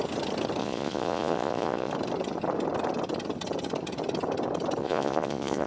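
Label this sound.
aircraft engine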